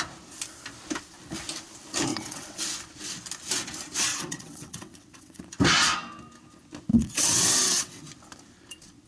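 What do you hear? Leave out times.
Cordless drill-driver run in two short bursts against the sheet-metal plate around a stove chimney pipe, between clattering and knocking of handling the tool and the metal.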